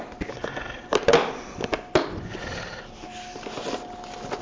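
Plastic tackle boxes and gear being handled and a bag rummaged through: a few sharp clacks and knocks, about a second apart early on, amid rustling.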